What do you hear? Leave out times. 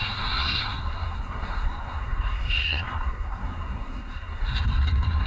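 Wind noise from the airflow rushing over the microphone in flight, a steady low rumble with rising and falling hiss. A paragliding variometer gives a few short beeps.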